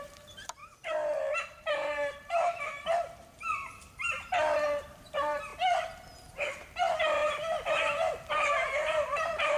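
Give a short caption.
A pack of beagles baying while running a rabbit on the trail.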